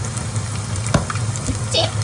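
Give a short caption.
Battered green pepper pieces dropped into hot tempura oil.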